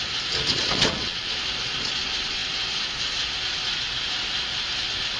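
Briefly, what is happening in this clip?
K'nex Motorized Madness ball machine running: a steady hissing whir from the motor-driven lift and balls rolling along the plastic track, with a few louder clacks of balls.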